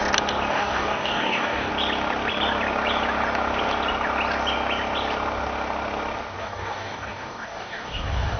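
Birds chirping over a steady low engine hum from an idling vehicle. The hum drops away about two-thirds of the way through, and a few soft low thumps come near the end.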